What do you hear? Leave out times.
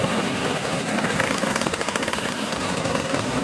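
A column of Vespa scooters riding past, many small single-cylinder engines running together in a steady, rapid rattling buzz.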